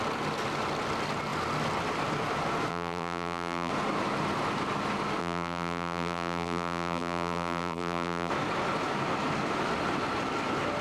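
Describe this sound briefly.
Jagenberg folder-gluer running: steady mechanical noise of its belts, rollers and carton blanks.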